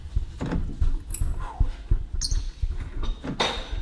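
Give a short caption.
Hand ratchet wrench clicking in quick runs as a shock-mount bolt is turned, over a low rumble.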